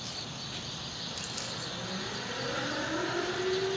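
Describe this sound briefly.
Electric-converted Ford F-150 driving past.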